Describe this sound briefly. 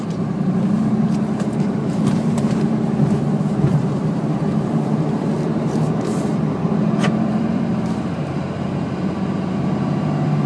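Cummins 5.9-litre inline-six turbo-diesel droning steadily from inside the cab at about 2,000 rpm.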